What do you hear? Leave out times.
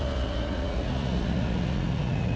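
Kawasaki Z400 parallel-twin engine running under way on the road, its pitch falling and rising several times with throttle and gear changes, over a steady low rumble of wind on the helmet-mounted microphone.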